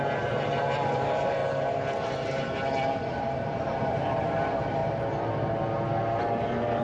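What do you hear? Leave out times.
Racing powerboat's outboard engine running flat out as the tunnel-hull boat speeds past, a steady high-revving whine.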